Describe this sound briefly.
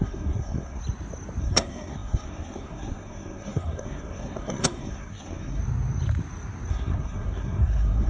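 Steady high insect trilling from the grass, with four sharp clicks.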